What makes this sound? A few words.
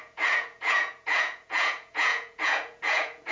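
file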